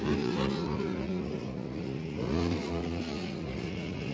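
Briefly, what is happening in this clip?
Several small motorcycle engines running and being revved together, their pitch rising and falling.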